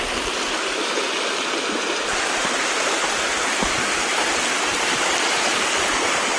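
Steady rush of a small rocky creek's flowing water, with one faint knock about three and a half seconds in.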